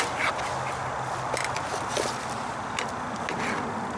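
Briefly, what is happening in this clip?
Mushrooms being sliced by hand with a small knife, the pieces dropping into a plastic cup: irregular sharp clicks and taps, about a dozen, over a steady low hiss.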